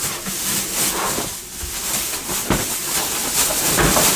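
Foil trading-card pack wrappers crinkling as they are handled, with a few soft knocks against the table about two and a half and three and a half seconds in.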